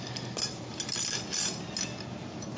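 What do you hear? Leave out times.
Handheld tube bender and brake line clinking as the line is worked through the bender by hand: irregular short metallic clicks, some close together, with gaps between them.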